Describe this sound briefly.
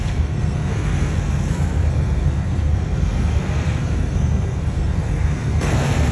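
Open-deck ferry ride: wind buffeting the microphone and water rushing past the hull over a steady low rumble from the ferry's engine.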